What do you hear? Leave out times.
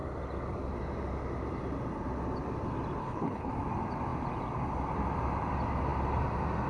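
Road traffic noise with a low rumble, one vehicle swelling past from about a quarter to just over half way through, and faint bird chirps above it.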